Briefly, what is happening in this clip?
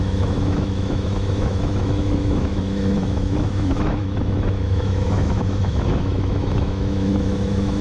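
Triumph Tiger 800's three-cylinder engine running under way on a dirt road, with wind and road noise.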